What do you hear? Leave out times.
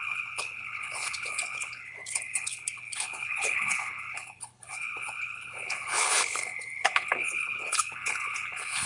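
Raccoons chewing and crunching dry cereal and cookies, a faint run of small crackles and clicks, over a steady high-pitched background drone.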